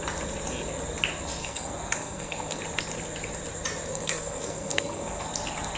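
Shih Tzu puppies' claws and paws making scattered light clicks on a hard floor as they play, over a steady background hum.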